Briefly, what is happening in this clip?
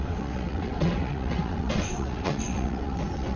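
Restaurant background noise.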